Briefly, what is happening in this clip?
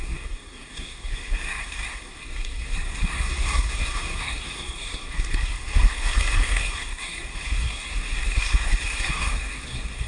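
Wind buffeting the microphone of a camera worn by a downhill skier, a gusting low rumble, over the hiss and scrape of skis carving packed snow, which swells and fades with the turns.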